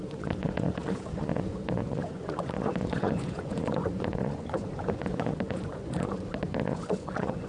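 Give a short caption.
Kayak under way on the water: water lapping and splashing against the hull, with many small irregular clicks and knocks over a low rumble.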